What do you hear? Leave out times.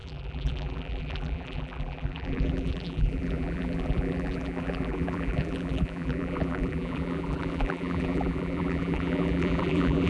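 Ocean surf breaking and washing around, with wind buffeting the microphone.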